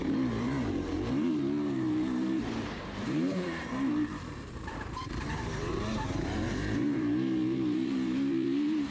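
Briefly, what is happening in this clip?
Off-road racing engines revving hard, their pitch rising and falling again and again as riders go through the gears. The sound swells and fades as machines pass.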